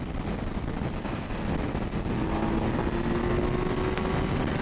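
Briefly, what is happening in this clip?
Kawasaki Z900's inline-four engine running at highway speed under heavy wind noise, its engine note rising in short steps a few times.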